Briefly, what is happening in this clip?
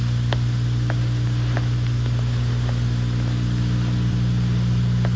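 A steady low electrical hum with a buzz of evenly spaced overtones and a light hiss.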